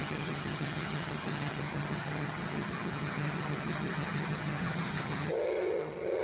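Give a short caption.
NSWGR 59 class steam locomotive 5917 passing with its train.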